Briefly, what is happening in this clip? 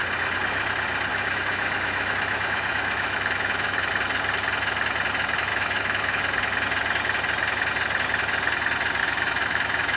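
Hydraulic pump of an RC Bobcat E20 mini excavator model running with a steady whirring hum.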